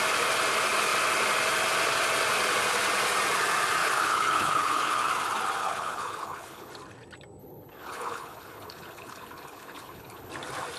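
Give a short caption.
3D-printed RC snow blower's electric motor and ABS-geared transmission running under load, its impeller churning water and flinging it out the chute. The whine rises slowly in pitch.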